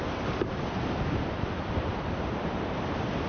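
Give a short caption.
Whitewater rapids rushing steadily around an open canoe running a river.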